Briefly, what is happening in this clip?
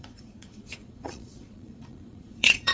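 Light clicking and handling of a car's radiator-fan resistor, its plastic housing and wiring, as the old part is worked apart.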